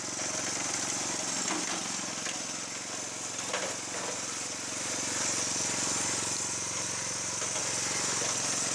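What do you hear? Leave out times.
Homemade belt-driven rotary lawn mower running steadily under a small engine, its blade spinning as it cuts through grass and weeds.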